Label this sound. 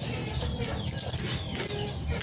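rooster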